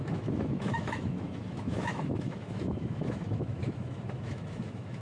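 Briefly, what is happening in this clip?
Open electric tourist cart driving along a paved lane: a steady low rumble of tyres and road, with frequent small knocks, rattles and squeaks from the cart's frame and canopy over the bumps.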